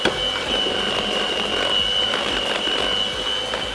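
Electric hand mixer running steadily with a constant high whine, its beaters creaming ghee and powdered sugar in a glass bowl.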